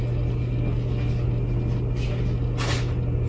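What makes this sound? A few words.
electrical hum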